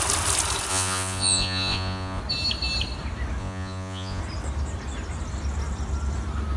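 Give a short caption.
A series of morning sounds.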